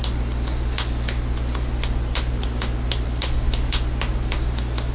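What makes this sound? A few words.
computer keyboard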